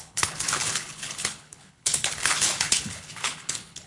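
Many scattered soft taps and pats from an audience letting their raised hands drop onto their laps and chairs, irregular and overlapping.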